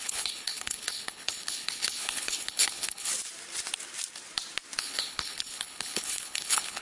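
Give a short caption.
A hatchet chopping into a fallen log.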